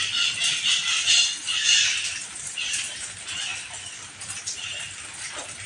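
Birds chirping and calling in irregular short bursts, a steady background chatter.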